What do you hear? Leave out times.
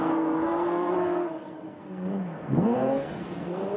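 Rally cars at full effort on a gravel stage, passing one after another. Each engine note climbs and drops sharply through gear changes, braking and acceleration out of the bends, with tyre and gravel noise underneath.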